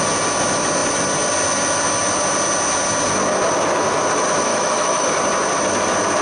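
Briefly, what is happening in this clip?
Hafco HM 54GV milling machine running.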